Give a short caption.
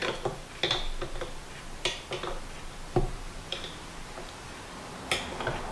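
Irregular plastic clicks and taps as the parts of a KitchenAid ice cream maker attachment are handled and fitted to the head of a red KitchenAid Artisan stand mixer.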